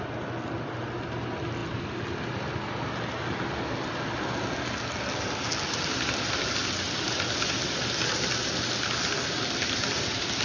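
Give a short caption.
N-scale model Sounder commuter train rolling past on the track.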